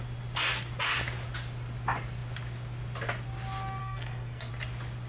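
Hard plastic model-kit body panels being handled and fitted together: two short scrapes about half a second and a second in, then a few lighter clicks and rubs, over a steady low hum.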